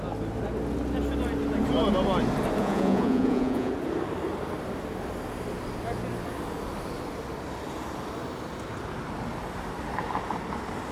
Ukraine / Vinnytsia / project Alley 12,7 / sound #9 / Central bridge